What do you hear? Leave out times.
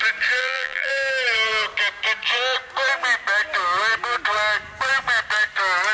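A man's voice shouting through a megaphone in a fast, unbroken run of calls, thin-sounding with almost no bass.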